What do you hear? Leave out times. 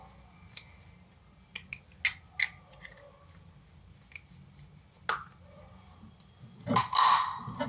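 Scattered small clicks and taps of makeup items being handled: a powder compact and brushes.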